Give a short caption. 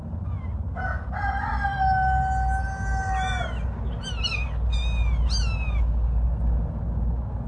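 Young kittens mewing in short, high, falling cries.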